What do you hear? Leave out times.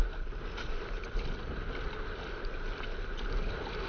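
Steady wind rumble on the microphone of a camera riding low on the sea, with choppy water sloshing around the board.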